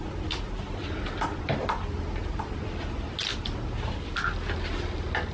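Socket and ratchet working the rocker-cover bolts on a BMW N47 engine: scattered, irregular light clicks and taps of metal on metal, the sharpest about three seconds in.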